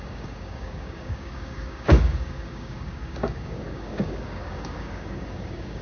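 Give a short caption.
Steady low rumble.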